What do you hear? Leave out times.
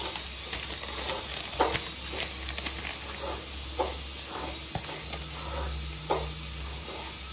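Irregular light clicks and taps of a spoon against a bowl while paste and spices go onto raw chicken, over a steady hiss.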